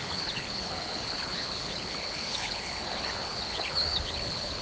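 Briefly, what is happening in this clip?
Open-air meadow ambience.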